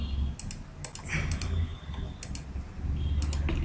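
Computer keyboard keys being pressed, with irregular clicks a few times a second, over a low steady hum.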